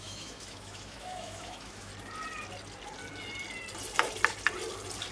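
A silicone spatula stirring and turning hilsa steaks in a thick, simmering mustard curry in a frying pan: soft wet sloshing, with three quick, sharp knocks a little after the middle.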